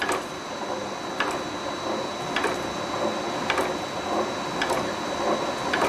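LD-8 three-roller cold tube rolling mill running: a steady mechanical clatter of its gears and roll stand, with a sharp click about once a second and a thin high whine.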